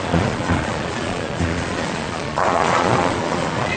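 A ten-pin bowling ball rolls down the wooden lane with a low rumble. About two and a half seconds in, it smashes into the pins with a sudden loud crash and clatter: a strike.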